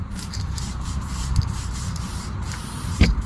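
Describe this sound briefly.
Aerosol spray paint can hissing in stretches as black paint is sprayed onto a wall, over a steady low rumble. A few sharp clicks stand out along the way.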